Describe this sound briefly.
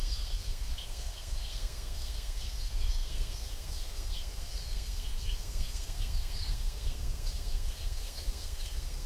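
Outdoor bird chorus: small birds chirping.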